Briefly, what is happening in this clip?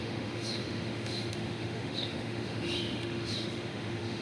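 Chicken chicks peeping.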